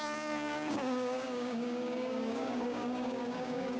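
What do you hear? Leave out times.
Rallycross race car engines running hard, the pitch climbing and dropping again and again with throttle and gear changes as cars race past.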